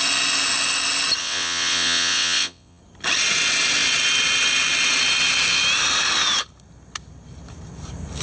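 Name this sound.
drill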